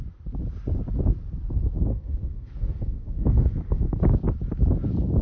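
Wind buffeting the phone's microphone: a loud, gusting low rumble that rises and falls, strongest a little past the middle.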